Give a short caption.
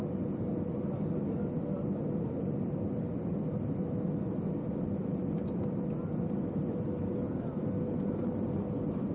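Airbus A320 cabin noise: a steady drone of engines and airflow with a faint steady whine running through it.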